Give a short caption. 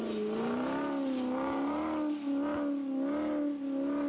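Saloon car's engine held at high revs while its wheels spin on wet grass, the pitch swaying up and down with the throttle.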